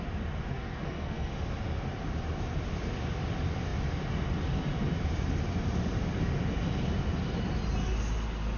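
MBTA commuter rail train passing, a steady low rumble with hiss that grows a little louder in the second half.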